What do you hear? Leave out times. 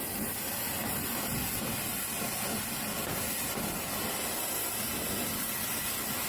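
Hand-held stick sparkler firework burning with a steady spitting hiss as it sprays sparks, with a few faint crackles.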